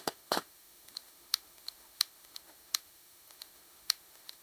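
Handheld spark gas lighter clicking repeatedly, about two sharp clicks a second, with a brief cluster of louder knocks near the start. The sparks fail to light the acetylene from calcium carbide and water at the tube tip, which has too much air mixed in.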